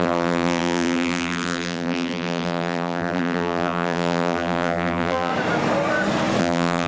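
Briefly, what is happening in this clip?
Dirt-track race car engines running at speed, their pitch rising and falling as they rev through the turns, with voices mixed in.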